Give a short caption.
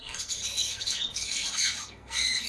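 Many caged parrots and parakeets squawking and chirping together in dense, overlapping calls.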